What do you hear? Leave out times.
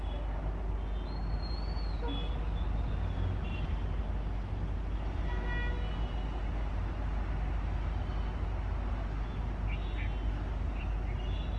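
Steady traffic rumble from motorbikes and scooters waiting at a railway crossing, with short scattered high-pitched horn toots.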